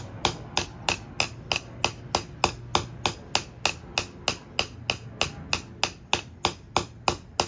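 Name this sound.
hammer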